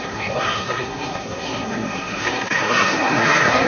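Several people's voices, children's among them, chattering and calling out at once, with a louder, higher voice coming in near the end.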